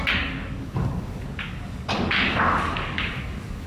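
Snooker cue tip striking the cue ball, followed by sharp clicks of balls colliding and a longer rattle about two seconds in as a ball drops into a pocket.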